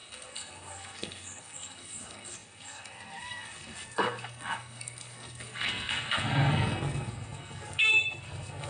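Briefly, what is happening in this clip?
Water spraying from a garden hose nozzle against a pickup truck's body and wheel area, with traffic in the background.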